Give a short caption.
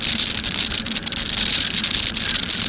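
Motorcycle on the move, its steady engine note low under a loud hiss and crackle of wind rushing over the microphone.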